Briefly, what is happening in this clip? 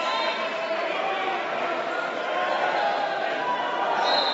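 Dodgeballs bouncing and smacking on a hard gym floor in a few separate strikes, over the distant calls and chatter of players, echoing in a large gym.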